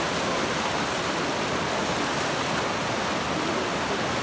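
Shallow river rapids rushing over rocks, a steady, even whitewater noise.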